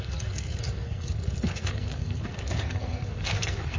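Fish being handled: scattered taps, slaps and rustles as live fish are picked from a cast net and dropped into a bowl, with a couple of sharper snaps.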